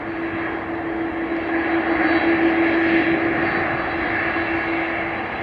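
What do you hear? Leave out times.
Boeing 767-300 airliner's jet engines running at low taxi power: a steady whine over a rushing hiss with a held hum beneath.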